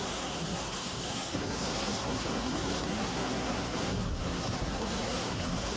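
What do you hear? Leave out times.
Heavy rain beating on a car's roof and windshield in high wind, heard from inside the car.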